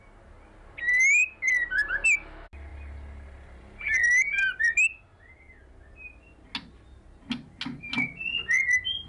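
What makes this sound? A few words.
songbird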